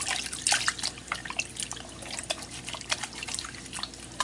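Water sloshing, dripping and splashing lightly in a small plastic bowl as hands squeeze and rinse a soapy terry washcloth, in many small irregular splashes. A faint steady low hum runs underneath.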